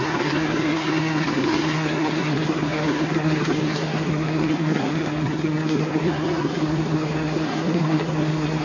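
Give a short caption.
Rattan pole sizing machine running with a steady, low hum as rattan poles pass through its feed rollers and are shaved to size.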